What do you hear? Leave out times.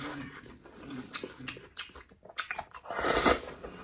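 A person slurping noodles and sauce from a ceramic bowl and chewing, in repeated wet bursts, with chopsticks knocking and scraping against the bowl.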